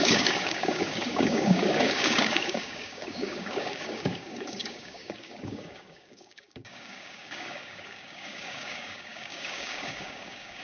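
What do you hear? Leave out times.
Water splashing and sloshing around a canoe.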